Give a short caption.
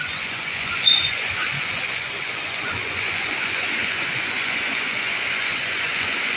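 Forest ambience: a steady high-pitched insect drone, with scattered short high chirps and ticks and a few brief rustles.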